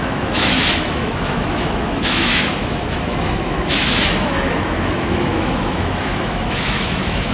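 Computer-controlled water-drop curtain of a fountain clock falling into its basin: a steady splashing hiss that swells in short bursts as each printed image of droplets lands, three times and then a longer swell near the end. A steady low rumble of background ambience lies underneath.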